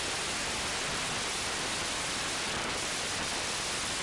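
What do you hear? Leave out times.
Loud, steady hiss of noise that stays even throughout, with no tones or rhythm in it.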